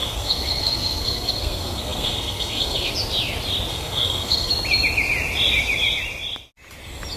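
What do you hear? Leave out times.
A chorus of birds chirping and trilling over a steady low background rumble.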